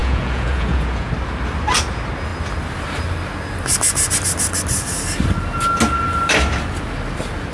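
Wind rumbling on the microphone, with a few sharp clicks and two runs of rapid, high-pitched ticking, about three and a half seconds in and near the end.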